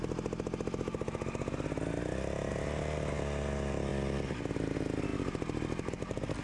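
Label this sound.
motorcycle engine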